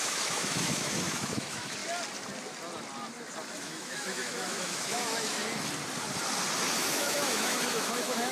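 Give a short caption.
Shallow surf washing and splashing, with many people's overlapping voices and wind on the microphone.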